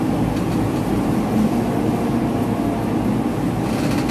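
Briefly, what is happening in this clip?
Steady whir of a small electric motor or fan running.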